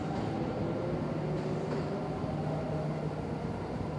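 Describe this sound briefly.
Kintetsu limited express train (sets AL12 and AT57) pulling out of an underground station. Wheels click over rail joints as the cars pass.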